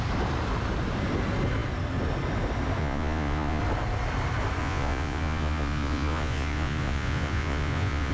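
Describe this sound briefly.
Steady, loud wind rush and low buffeting on a GoPro Hero 5's microphone while riding fast along a road.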